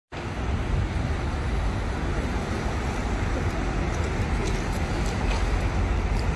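Wind rumbling on the microphone over a steady hiss of outdoor street ambience, with a few faint ticks near the end. It starts after a brief dropout to silence at the very beginning.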